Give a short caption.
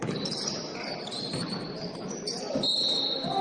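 Basketball shoes squeaking on the court: several short high squeaks.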